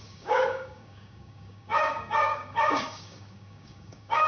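A dog barking about five times: one bark near the start, three in quick succession around the middle, and one more near the end.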